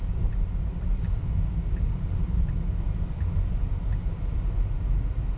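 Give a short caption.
Tyre and road noise inside a moving Tesla's cabin, a steady low rumble with no engine sound.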